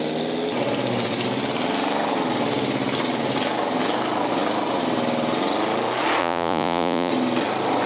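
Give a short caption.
Suzuki GSX400F four-cylinder motorcycle engine in a race mower, running with its speed rising and falling repeatedly as the throttle is worked.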